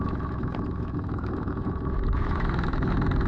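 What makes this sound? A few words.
boat motor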